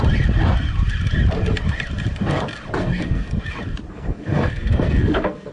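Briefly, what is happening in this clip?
Wind buffeting the microphone with an uneven low rumble, over scattered clicks and knocks from a spinning reel being handled and wound.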